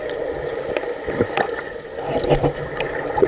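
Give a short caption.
Pool water heard through an action camera as it goes under and back above the surface: muffled gurgling and bubbling with louder surges of splashing, over a steady hum.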